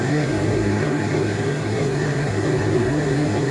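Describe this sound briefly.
Aquarium air pump humming steadily, a buzzing drone with many overtones.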